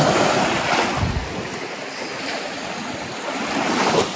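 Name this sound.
sea waves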